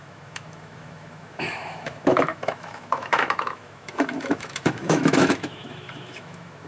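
A clear plastic parts box handled on a workbench: it is lifted and set down with a run of clattering knocks and rattles between about one and five seconds in, then quiet handling as small parts are fitted.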